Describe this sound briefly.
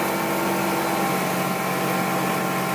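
Engine and propeller of a small single-engine plane droning steadily, heard inside the cockpit.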